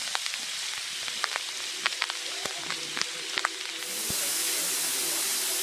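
Small waterfall splashing onto rock: a steady hiss of falling water, dotted with sharp irregular drips and splashes, turning into a louder, steadier rush about four seconds in.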